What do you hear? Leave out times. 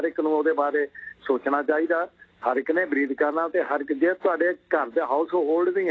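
A man talking over a telephone line, the voice thin and narrow with nothing above the phone's range. Only speech.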